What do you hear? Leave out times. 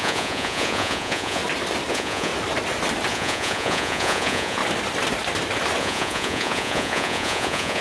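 Hailstorm.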